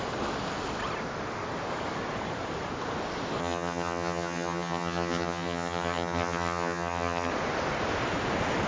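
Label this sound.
ocean surf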